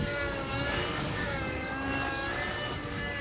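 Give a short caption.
Radio-controlled 3D aerobatic helicopter flying overhead, its motor and rotor note rising and falling again and again as it is thrown through manoeuvres. A steady low rumble lies underneath.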